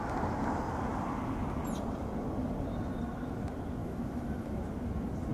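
Steady low rumble of city street ambience and distant traffic. A brief high-pitched squeak glides downward about two seconds in.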